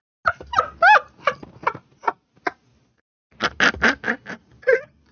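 A man laughing hard in short, high-pitched cackling bursts: a run of them, a pause of about a second halfway through, then another run that trails off near the end.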